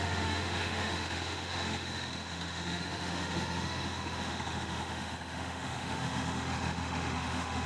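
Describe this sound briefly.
Sonalika DI-50 RX tractor's diesel engine running steadily while driving a rotary tiller through dry soil.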